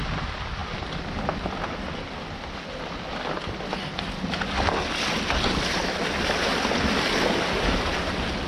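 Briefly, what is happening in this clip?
A vehicle's engine running as it drives along a gravel road, with tyres on the gravel and wind buffeting the microphone.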